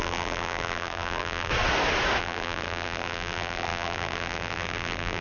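Steady rushing of river water through a rocky gorge.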